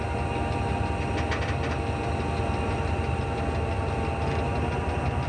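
Locomotive cab noise while the train runs along the track: a steady engine rumble under wheel-on-rail sound, with brief rattles about a third of half a second in and again about one and a half seconds in.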